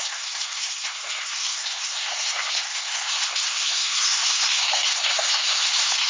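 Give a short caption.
Lamb rib chops frying in hot oil in a frying pan: a dense sizzling hiss full of fine crackles and spits.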